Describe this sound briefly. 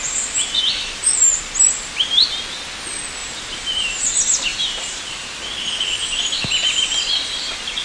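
Birdsong: many short, high chirps and calls from several birds.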